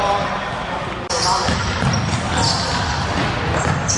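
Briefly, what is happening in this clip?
Basketball game in a large echoing sports hall: a basketball bouncing on the wooden court amid players' shouts and onlookers' voices.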